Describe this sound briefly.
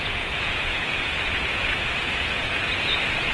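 Steady hiss of heavy rain falling on the eagle nest and surrounding forest.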